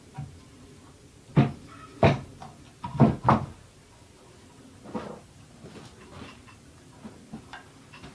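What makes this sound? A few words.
cordless drill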